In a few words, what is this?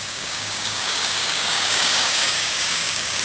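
waves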